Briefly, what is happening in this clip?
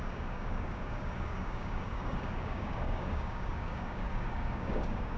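Running sound of a JR Central 373 series electric train, recorded inside the motor car KuMoHa 373-5 while it travels at speed: a steady low rumble of wheels on rail with a faint steady hum.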